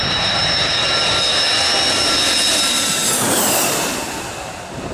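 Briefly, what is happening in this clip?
Boeing E-3 Sentry AWACS jet passing low overhead on landing approach.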